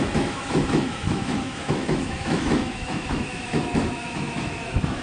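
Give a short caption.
Meitetsu 9500 series electric train pulling into a station platform. The approach builds up.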